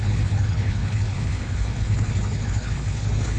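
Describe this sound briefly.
A steady low rumble with a faint even hiss above it, unchanging throughout.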